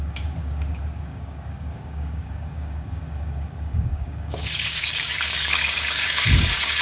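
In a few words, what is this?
frying oil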